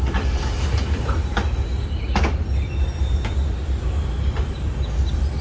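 Egg-turning tray sliding into the rack of a dishwasher converted into an incubator, with several short knocks and scrapes, the loudest about two seconds in. A steady low hum runs underneath.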